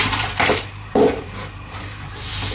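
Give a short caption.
Cardboard box flaps, a cardboard sheet and bubble wrap being handled: irregular rustling and crinkling with several sharp knocks of cardboard.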